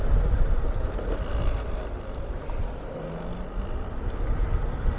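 Low, steady rumble of wind on the microphone with engine and road noise from a vehicle driving slowly through town traffic.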